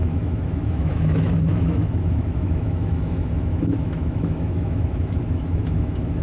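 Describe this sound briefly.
Steady low background hum.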